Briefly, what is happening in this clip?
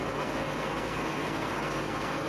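Fiat 640 diesel tractor engine running steadily under load, driving a belt-driven wheat thresher, with the thresher's drum, belts and pulleys running loudly alongside it.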